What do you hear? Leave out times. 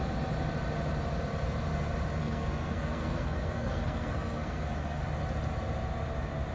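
Sampo FR68 forwarder's diesel engine running steadily at low revs as the machine drives slowly away.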